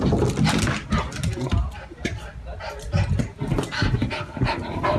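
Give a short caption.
Excited small dog panting hard and scrambling about.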